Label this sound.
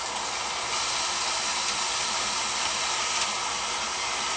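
running water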